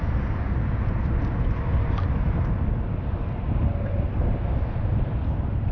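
Wind buffeting the microphone in an open rowing shell: a steady, uneven low rumble with a few faint clicks.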